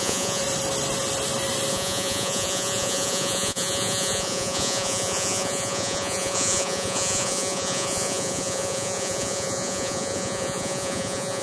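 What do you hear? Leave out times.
Fiber laser engraver marking leatherette.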